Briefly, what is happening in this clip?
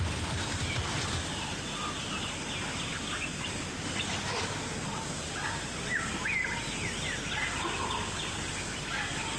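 Forest ambience: scattered short bird calls and chirps, some rising or falling in pitch, over a steady low hiss and hum.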